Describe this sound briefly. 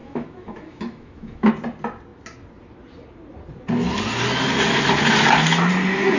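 Electric centrifugal juicer with a knock or two as a potato is loaded.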